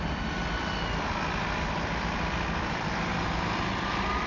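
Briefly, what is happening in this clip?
Diesel buses running and pulling away in street traffic, a steady engine rumble over road noise.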